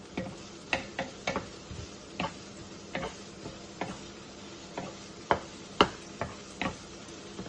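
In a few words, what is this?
stirring spatula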